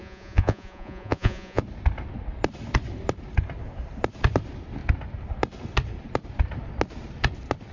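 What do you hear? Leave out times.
Fireworks display.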